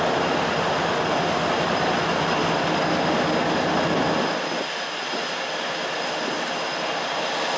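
CSX GE diesel-electric freight locomotives approaching with their engines running, a steady rumble and roar; the deepest part of the rumble drops away about halfway through.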